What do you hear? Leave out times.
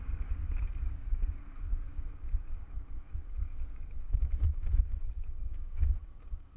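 Wind buffeting the microphone of a mountain bike's camera and tyres rumbling over a rough dirt trail during a fast descent.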